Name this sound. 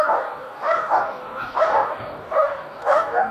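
dog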